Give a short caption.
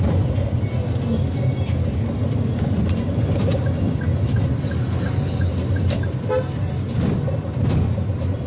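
Car driving in slow town traffic, heard from inside the cabin: a steady low engine and road rumble.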